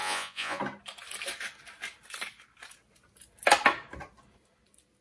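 A fishing lure's package being opened and handled by hand: scattered rustling and scraping, with a short sharp crackle about four seconds in.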